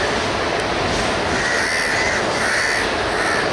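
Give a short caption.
Crows cawing repeatedly over the steady rumble of an approaching suburban electric multiple unit (EMU) train on the tracks.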